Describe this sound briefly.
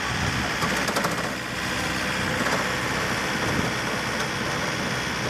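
A 4WD farm tractor's diesel engine idling steadily.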